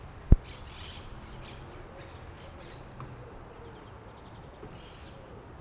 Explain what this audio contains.
Soundscapes > Urban
20250312 JardinsMontbauBusStop Birds Cars Calm
Montbau, Calm, Birds, Jardins, Bus, Stop, Cars